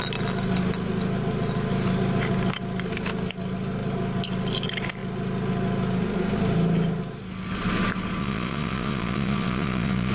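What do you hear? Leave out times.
A car engine idling with a steady low hum, heard close to the ground by the wheel.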